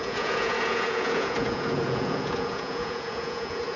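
Shizuoka VHR-SD vertical milling machine running with its power feed driving the table sideways: a steady motor hum with a whirring gear noise that swells about a second in.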